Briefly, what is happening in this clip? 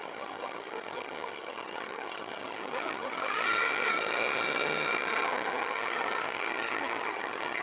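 Seabird cliff colony calling: razorbills, guillemots and kittiwakes keep up a continuous chatter of overlapping calls.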